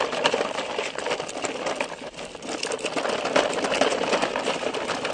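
Large plastic toy dump truck rolling over gravel and paving, its plastic wheels crunching and the load of small plastic toy trucks in its bed rattling in a dense, continuous clatter.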